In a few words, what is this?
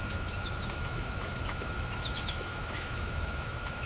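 songbird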